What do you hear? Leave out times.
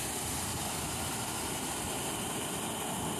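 Ocean surf breaking and foam washing up the sand, with a low rumble of wind on the microphone.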